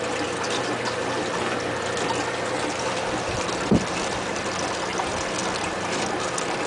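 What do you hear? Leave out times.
Aquarium water trickling and bubbling steadily from the tank's filter and air stream, with a faint steady hum.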